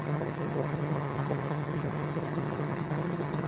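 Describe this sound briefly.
Simulated water pouring steadily into a tank through an open filling valve: a continuous rushing noise with a low rumble, meaning the valve is open and the tank is filling.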